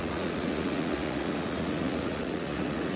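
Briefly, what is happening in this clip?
Steady drone of a boat under way: low engine rumble mixed with rushing wind and water.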